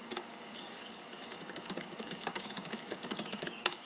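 Typing on a computer keyboard: a few scattered key clicks, then quick runs of keystrokes, with one sharper click near the end.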